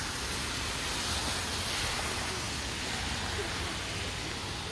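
Steady hiss of rain over a low rumble of wind buffeting the phone's microphone.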